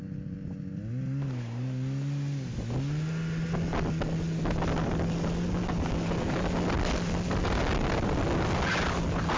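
Snowmobile engine revving up and down about a second in, then running at one steady pitch as it tows a sled away, with wind on the microphone and the rush of the sled over snow growing louder and some knocks from bumps.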